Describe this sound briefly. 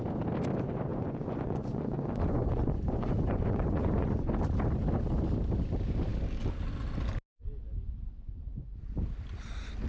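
Strong wind buffeting the microphone, a dense, rumbling rush with scattered clicks and knocks.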